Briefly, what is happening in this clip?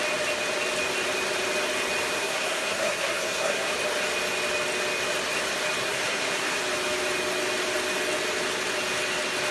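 A steady mechanical drone that holds a few constant tones, without change.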